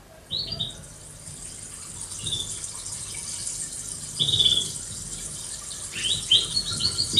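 Canary chirping over a television's sound: single high chirps every second or two, then a quick run of chirps from about six seconds in.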